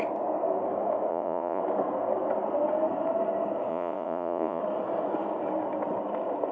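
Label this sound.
bin lorry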